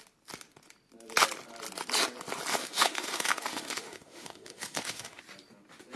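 Foil wrapper of a trading-card pack crinkling as it is handled and opened, in dense, irregular crackles that start about a second in.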